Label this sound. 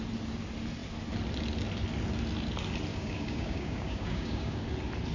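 city ambience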